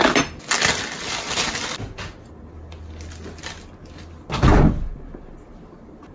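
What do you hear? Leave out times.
Kitchen handling sounds.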